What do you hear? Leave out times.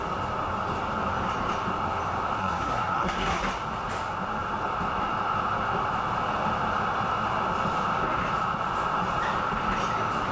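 Tram running on its rails with a steady rumble of wheels and running gear.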